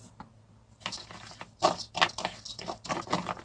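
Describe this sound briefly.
Wooden spoon stirring and scraping a thick, wet chili-pepper kimchi seasoning paste in a stainless steel bowl, with small clicks of the spoon.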